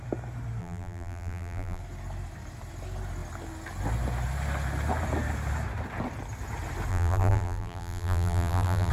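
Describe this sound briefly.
An off-road vehicle's engine running as it works its way along a rocky trail.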